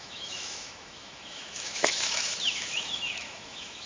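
Dry leaf litter rustling and crackling for about a second, starting with a sharp snap about two seconds in, over a quiet woodland background.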